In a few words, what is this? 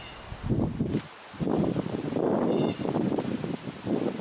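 rustling leaves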